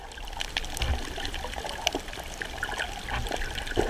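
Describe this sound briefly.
Water gurgling and sloshing around a camera held underwater, with scattered sharp clicks.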